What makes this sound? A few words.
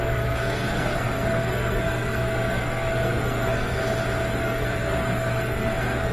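electric fireplace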